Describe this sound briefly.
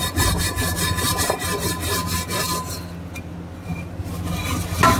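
Steel wool with lemon scrubbing the stained inside of a pressure cooker in quick back-and-forth rasping strokes.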